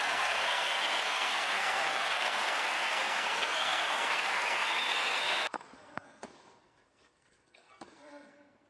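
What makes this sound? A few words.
tennis rally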